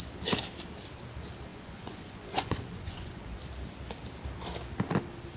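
Green glitter slime squeezed and kneaded in a hand, giving quiet, irregular small clicks and pops, a few of them louder.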